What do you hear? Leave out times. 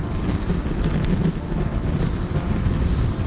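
Wind buffeting the microphone of a moving bicycle, with tyre noise on asphalt.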